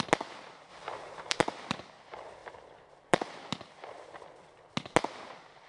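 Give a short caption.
A consumer fireworks cake.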